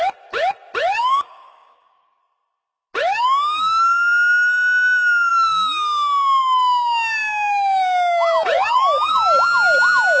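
Three short rising chirps, then a moment of silence, then a loud siren: a wail that rises, holds and slowly falls, then switches to a fast yelp going up and down a few times a second.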